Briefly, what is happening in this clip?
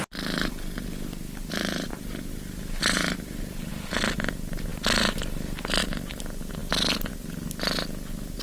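Domestic cat purring steadily.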